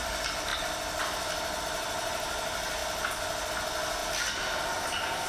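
Leather printing press running: a steady mechanical hum with a held tone and a few faint clicks.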